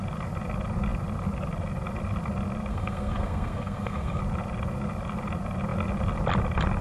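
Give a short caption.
Steady road and wind rumble of a bike on the move.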